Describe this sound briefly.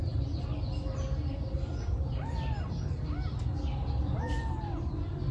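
Kittens mewing.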